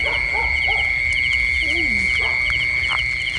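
Night insect chorus: a steady high-pitched drone with rows of short chirps repeating at an even rhythm. A few faint short calls sound lower down, one falling in pitch about one and a half seconds in.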